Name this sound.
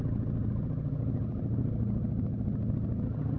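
motorcycle engine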